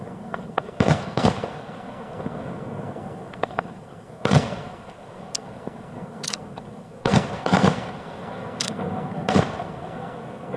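Aerial firework shells bursting, about seven sharp booms at irregular intervals with echoing tails, and a few fainter high crackles in between.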